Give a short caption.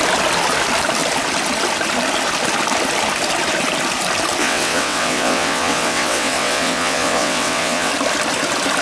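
Small rocky creek running over stones: a steady rush and trickle of water.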